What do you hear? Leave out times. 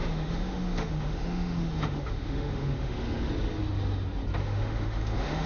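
Historic rally car's engine heard from inside the cabin as it changes down from fourth to first gear for a tight turn.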